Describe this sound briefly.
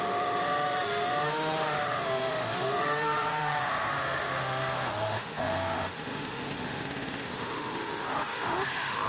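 Fuxtec 50 cc two-stroke petrol earth auger running at high revs while boring a post hole in hard soil. The pitch repeatedly sags and climbs back as the auger bites and is throttled.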